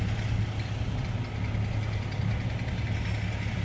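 An engine idling, a steady low hum that holds level throughout.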